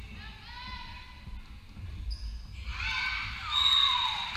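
Volleyball players' high voices shouting and calling out together in a large, echoing sports hall, starting about three seconds in, over thuds of feet and ball on the wooden court.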